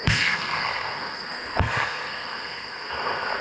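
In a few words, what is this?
shotgun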